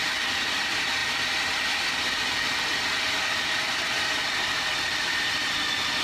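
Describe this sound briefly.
Electric food processor running steadily as it chops raw minced meat.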